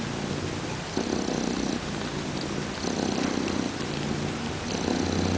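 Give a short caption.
Mother cat purring steadily while nursing her newborn kittens, the purr rising and falling in an even rhythm with her breathing.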